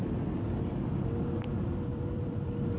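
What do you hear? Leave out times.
Steady, loud cabin noise of a Southwest Airlines Boeing 737 in flight, heard from a window seat over the wing. It is a deep roar of jet engines and airflow.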